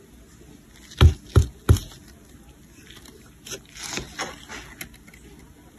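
Three sharp thumps in quick succession about half a second in, followed by softer scraping and scuffling.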